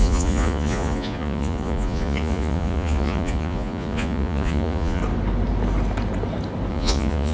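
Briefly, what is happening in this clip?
Close eating sounds: chewing and biting into crab pieces, with scattered short sharp clicks throughout, over a steady low hum.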